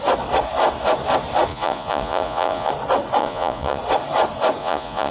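Steam locomotive chuffing steadily, about four hissing puffs a second, as it runs along pulling its train.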